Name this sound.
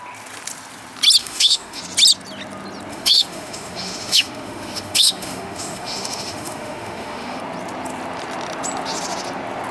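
sparrow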